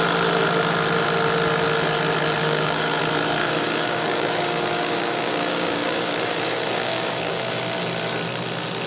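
Cordless brushed 20V impact drivers, a Hart and a HyperTough, hammering steadily as they drive long lag screws into wood.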